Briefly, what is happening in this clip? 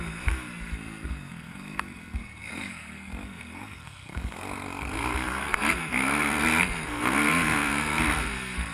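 Motocross bike's engine heard on board, revving up and falling back over and over as the rider accelerates, shifts and backs off around the track, over a low rumble and knocks from the rough ground.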